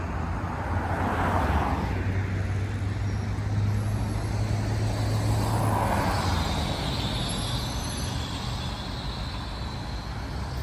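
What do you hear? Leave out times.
Road traffic on a city street.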